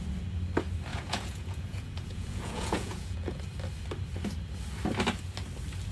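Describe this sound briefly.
Rustling and crinkling of a white protective wrapping sheet as it is pulled off a ride-on toy car in its cardboard box, in short irregular rustles. A steady low hum runs underneath.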